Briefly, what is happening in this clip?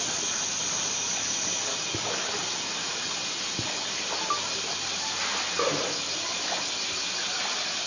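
Steady hiss of moving water in a pool, with a polar bear splashing as it swims and wrestles a blue plastic tank.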